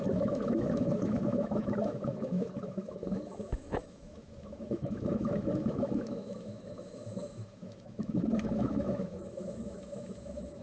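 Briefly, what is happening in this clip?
Scuba diver breathing through a regulator underwater: a short hiss on each inhale.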